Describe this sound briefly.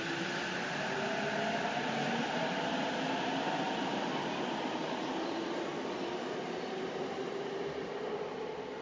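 Electric train moving along the platform.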